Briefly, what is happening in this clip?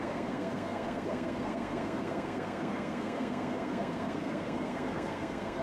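Steady running and trickling water from aquarium filtration, with no breaks or distinct splashes.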